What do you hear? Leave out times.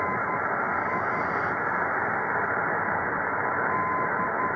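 Static and hiss from an Icom IC-7610's receiver in AM mode, tuned to 341 kHz.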